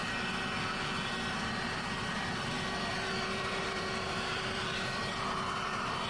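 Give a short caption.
Philips FC6141 12-volt handheld car vacuum cleaner running steadily with its brush attachment, a continuous motor whine over rushing suction air as it picks up dust from the car floor mat. The airflow sound shifts a little from moment to moment as the nozzle moves over the mat.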